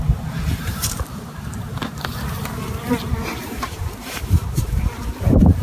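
Honeybees buzzing around an opened hive, a low steady hum, with a brief thump near the end.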